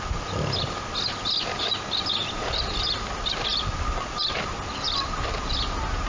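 Dromedary camels chewing the cud, a faint low grinding of jaws, under repeated short high chirps of small birds and a faint steady hum.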